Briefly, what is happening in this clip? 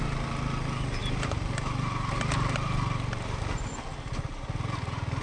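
Yamaha MT-15 motorcycle's single-cylinder engine running as the bike is ridden.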